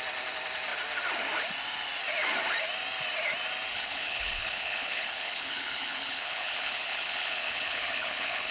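Power drill running a 21/64-inch bit, drilling out a stripped M8 x 1.25 threaded hole in a metal housing to size it for a Helicoil insert. A steady motor whine that sags in pitch twice, about one and two seconds in, as the bit bites, then holds steady.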